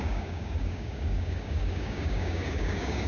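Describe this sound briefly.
Sea surf washing onto a sandy beach, with wind buffeting the microphone as a low rumble.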